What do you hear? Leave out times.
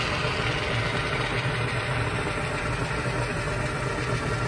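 Hot-spring geyser spouting steam and boiling water.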